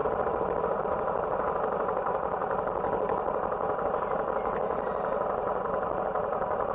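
A motor vehicle's engine running with a steady, unchanging drone.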